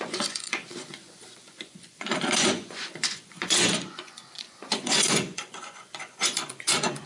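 Metal antenna mounting clamps and brackets clanking and rattling against a metal mounting pipe as they are brought around it and fitted, in several short bursts of clatter, the loudest about two and a half and three and a half seconds in.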